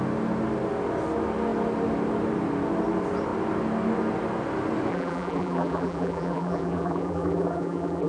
Hildesheim, Deutschland - Kirchengeläut zweiter Advent
Das Kirchengeläut zum zweiten Advent mischt sich zu einem einzigen Klang, gehört von oberhalb der Stadt. Unterbrochen durch den 10-Uhr-Schlag der Moritzberger Kirchen. Strahlend blauer Himmel, etwa 0°C und Raureif.
Church bells on second advent mixed into one sound, heard from above the city. Clear blue sky, around 0°C, hoarfrost.
Recording: Zoom H2
Hildesheim, Germany, 4 December 2016